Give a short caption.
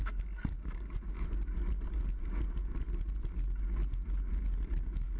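A Niner Jet 9 RDO mountain bike riding over a dirt trail, heard as a loud, steady low rumble of trail and wind noise on an action camera's microphone.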